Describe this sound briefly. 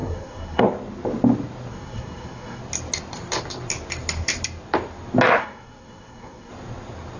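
Small metal hand tools being handled and set down on a workbench: a few knocks.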